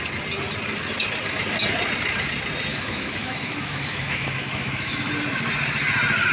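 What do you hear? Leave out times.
Steady street traffic noise.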